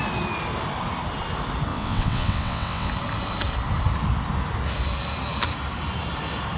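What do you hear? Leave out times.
Radio-controlled T-28 model aircraft flying, its motor and propeller giving a steady high whine that drifts in pitch as it manoeuvres.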